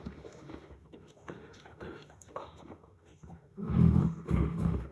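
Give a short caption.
Boerboels sniffing and eating treats from a treat-dispensing toy on carpet, with small scattered clicks.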